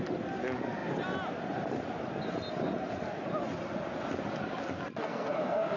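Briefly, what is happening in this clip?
Distant, unintelligible shouts and chatter from soccer players and sideline spectators, over steady outdoor background noise.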